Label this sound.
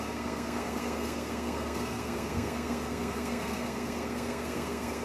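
machine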